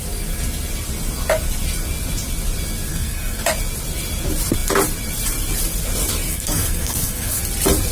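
Grated carrot and green chillies sizzling lightly in a pan while a wooden spatula stirs them, knocking against the pan a handful of times, loudest about four and a half seconds in.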